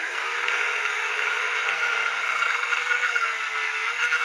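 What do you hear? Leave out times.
FPV quadcopter's electric motors and propellers whining, the pitch rising and falling with the throttle, as heard from the onboard camera.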